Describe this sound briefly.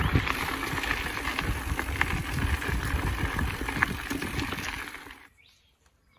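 Mountain bike riding along a dirt trail: wind rumbling on the microphone, tyres on the dirt and the bike rattling over bumps.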